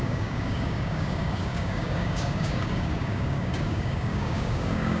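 Steady low rumbling background noise, with a few light clinks of metal utensils.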